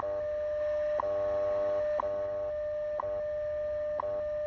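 Tecsun PL-990x shortwave receiver playing the WWV/WWVH time-signal broadcast on 15 MHz: a steady audio tone broken by a short tick once every second, marking the seconds.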